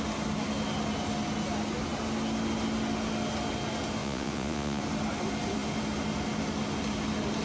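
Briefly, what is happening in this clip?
Steady hum of a Siemens C651 MRT train standing at a platform with its doors open, holding one low tone with no change in pitch, under faint voices.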